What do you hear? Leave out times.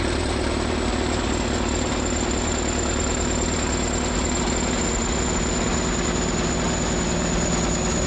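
Bulldozer's diesel engine running steadily as the machine works across weedy ground, with a high thin whine over the engine.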